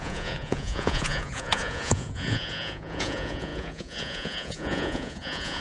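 Mountain bike rolling along a dirt trail: irregular knocks, clicks and rattles of the bike over bumps, with tyre noise on the dirt.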